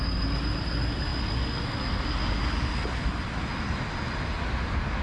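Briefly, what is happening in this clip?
A Vityaz-M low-floor tram pulling away from the stop.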